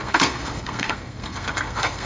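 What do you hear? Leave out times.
A few sharp, irregularly spaced clicks and taps from Barbie clothing packs being handled and opened.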